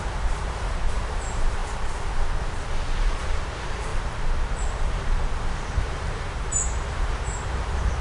Soundscapes > Nature
Golena San Massimo riverbank loc1
Soudscape on riverbank in Golena San Massimo Recorded with zoom H1
nature-sound, nature-ambience, river